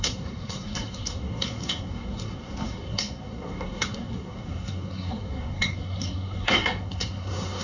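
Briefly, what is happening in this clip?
Two people eating steamed pork momos by hand: chewing and wet lip-smacking mouth sounds.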